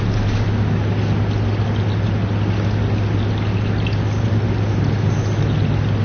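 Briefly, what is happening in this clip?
Steady, unchanging background noise: a constant low hum with an even hiss over it.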